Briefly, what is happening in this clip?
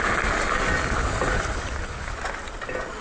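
Windone K20 electric bike rolling along a trail, its loose front fender rattling and vibrating with sharp clicks every so often, over steady wind rumble on the microphone. The fender rattle is the bike's main noise; the motor itself is nearly silent.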